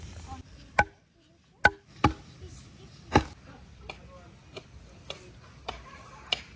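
A series of sharp knocks, unevenly spaced: four loud ones in the first three and a half seconds, then lighter ones about every half second.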